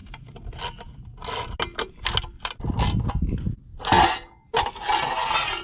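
Wrench clicking on the bolts of a Coleman CT100U minibike's chain cover, with metal parts clinking and scraping as the cover is worked loose. There is a louder clank about three and a half seconds in.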